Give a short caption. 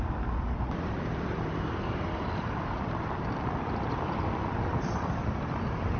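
City street traffic: cars, a bus and a motorbike passing over cobblestones, a steady rumble of engines and tyres that swells and eases as vehicles go by.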